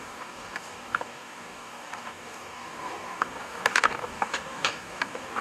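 Light clicks and taps in a quiet room: a few scattered ones, a cluster about four seconds in, and a quicker run of them near the end.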